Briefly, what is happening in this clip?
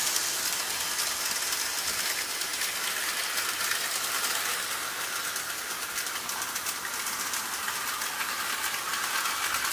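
N gauge model train running on the track.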